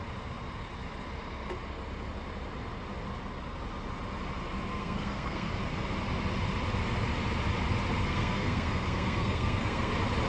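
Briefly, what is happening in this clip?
Scania R440's 440 bhp diesel engine idling steadily, heard from inside the cab.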